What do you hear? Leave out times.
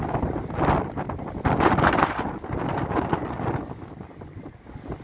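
Wind buffeting the microphone in uneven gusts.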